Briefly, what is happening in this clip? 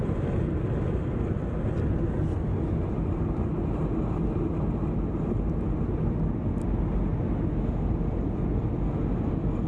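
Steady cabin noise inside a Boeing 737-800 in flight: the constant hum of its CFM56 jet engines and rushing air, heavy in the low end, with no change in level.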